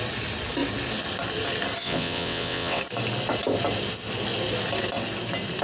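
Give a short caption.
Chicken pieces sizzling steadily in hot oil in a kadai, with the spatula clicking and scraping against the pan several times as the fried pieces are lifted out.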